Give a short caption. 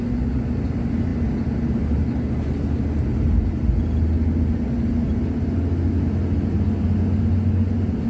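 Steady low engine drone and road rumble of a moving bus, heard from inside the cabin.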